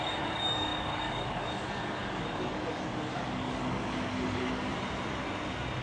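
Steady noise of road traffic mixed with the distant jet engines of an Airbus A310 on the runway, with a thin high whine above it that slowly fades.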